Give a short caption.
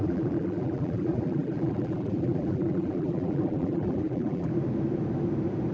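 Steady cabin drone of a Boeing 737-800 in flight: engine and airflow noise heard from a window seat, with a steady low hum running through it and no change in pitch or level.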